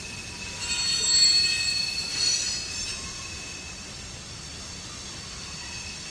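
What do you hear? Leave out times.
Freight train tank cars rolling through a curve, their wheels squealing in several steady high tones over the continuous low noise of wheels on rail.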